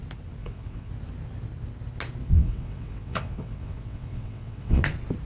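Plastic felt-tip marker caps snapping on and off, with markers set down on a wooden table: several sharp clicks and a couple of soft low knocks, the loudest click about two seconds in and another near the end.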